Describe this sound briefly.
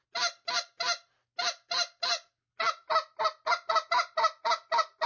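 Goose call blown in short, clipped spit notes, goose-like honks.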